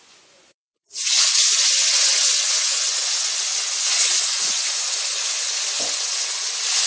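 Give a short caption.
Tilapia pieces sizzling as they shallow-fry in hot oil in a kadai.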